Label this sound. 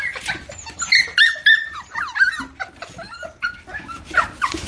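puppy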